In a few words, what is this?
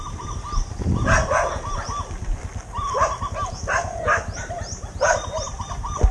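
dog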